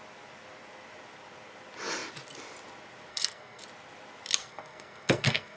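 Small mosaic tools and glass pieces being handled on a work table: a soft rustle, then a handful of sharp clicks and snaps in the second half, the last two close together.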